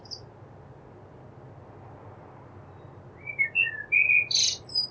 Lambert St, Skipton, UK - Hr Sort
Hr Sort, aka Mr Black, is a very common nick name for the local blackbird in Denmark.